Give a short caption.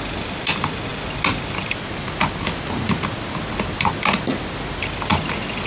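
Lock pick clicking against the pin tumblers of an ISEO euro cylinder lock held under tension.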